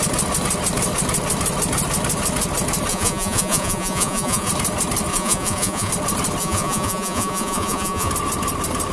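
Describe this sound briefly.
Vintage vertical single-cylinder stationary engine with twin flywheels running steadily.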